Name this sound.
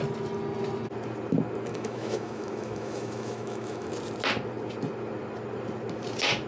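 knife chopping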